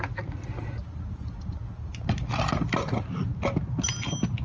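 Light clicks and clinks of small metal parts and tools being handled while a small chainsaw is taken apart, with a brief metallic ring about four seconds in.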